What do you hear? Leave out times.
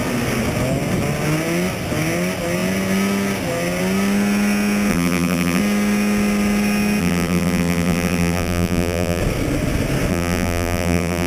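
1970 Scorpion Stinger 640 snowmobile's two-stroke engine running under way.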